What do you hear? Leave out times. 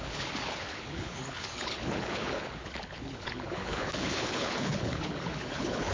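Wind buffeting the microphone outdoors, a steady rushing noise that rises and falls in gusts.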